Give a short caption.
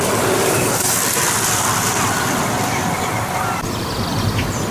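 Wild birds calling outdoors, several short high calls that sweep downward, scattered over a steady background of outdoor noise.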